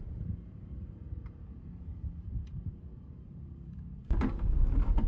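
Low outdoor rumble with a few faint clicks, then from about four seconds in, a much louder rumble with several knocks as a plastic bucket is handled and set under the outboard's lower unit.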